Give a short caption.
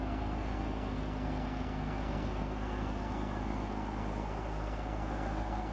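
Massey Ferguson 240 tractor's three-cylinder diesel engine running steadily under load, driving a wheat thresher, with the thresher's machinery turning along with it.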